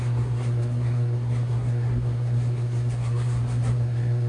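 Thin paintbrush brushing watercolour paint onto a small canvas: a run of short, faint scratchy strokes. A steady low hum runs underneath.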